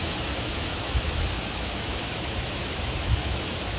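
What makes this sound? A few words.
background noise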